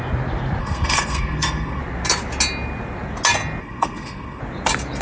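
A handful of scattered metallic clinks and taps, the loudest about three and a half seconds in, as a steel shovel blade knocks against the cable converter's metal chassis, over a steady low hum.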